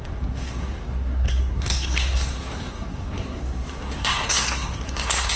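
Metal rope-access hardware (carabiners, ascenders and a descender) clinking, rattling and scraping as it is handled on the ropes during a changeover, with a cluster of louder clatters between about three and a half and five seconds in.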